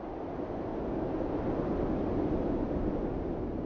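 A steady, low rushing noise with no tune in it. It starts abruptly, swells gently and eases a little near the end.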